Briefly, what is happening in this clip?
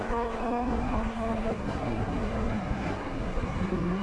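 BMW S1000RR's inline-four engine through an Akrapovic full-system exhaust, heard from the rider's seat.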